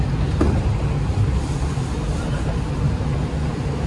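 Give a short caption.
Hong Kong electric double-decker tram running on its rails: a steady low rumble with a few short clicks.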